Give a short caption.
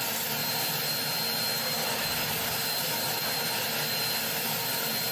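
Carpet-cleaning extractor running steadily with a high whine and rush of suction as its stainless-steel wand is drawn across a wool rug.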